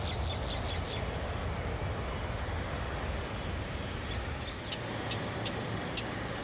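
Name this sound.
jet airliner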